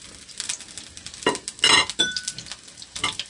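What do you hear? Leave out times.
Frank sausages sizzling in a frying pan, a steady fine crackle, with clicks and scrapes of metal tongs against the pan as they are turned.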